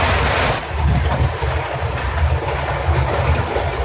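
HO-scale model train running on the layout: a rushing noise of wheels and motor that drops away suddenly under a second in, leaving a low, uneven rumble.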